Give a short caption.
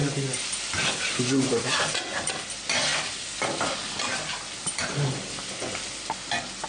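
Steady sizzling hiss, dotted with many small crackles and clicks, from a freshly rotisserie-roasted whole chicken as its skewer is pulled out on the plate.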